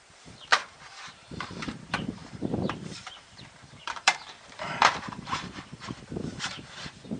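Sharp clicks and knocks at irregular intervals, with scraping and rustling between them, from sheet-metal door reveal trim and spacers being handled and fitted against the door frame.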